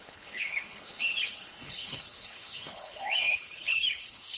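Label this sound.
birds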